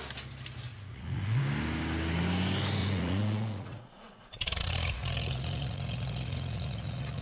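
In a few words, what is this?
engine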